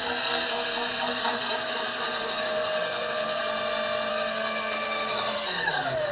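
A small electric motor on an RF-31 mill/drill runs with a steady whine while the table traverses. About five and a half seconds in it is switched off, and its pitch slides down as it winds to a stop.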